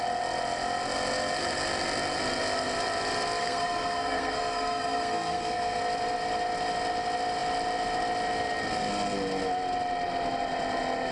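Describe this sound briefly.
Open-cockpit race car's engine pulling hard at track speed, heard from the onboard camera.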